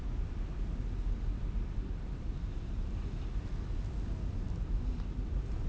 Schillig, Wangerland - wind in grass
wind in grass, near the shore
(Sony PCM D50, DPA4060)